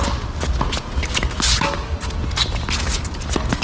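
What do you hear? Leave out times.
Tennis balls struck by rackets and bouncing on a hard court during a doubles rally: sharp pops at irregular intervals. Brief calls from players come in between.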